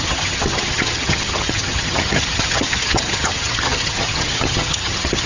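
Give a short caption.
Steady rain falling, with many single drops ticking close by over an even hiss.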